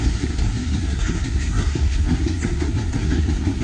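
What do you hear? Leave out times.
Spinning roller coaster car being hauled up a chain lift hill: a steady, rapid clicking rattle from the lift chain and track, over a low mechanical rumble.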